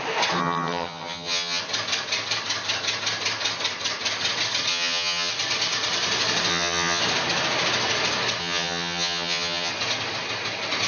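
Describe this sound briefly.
Ford Model T four-cylinder side-valve engine on its first start-up.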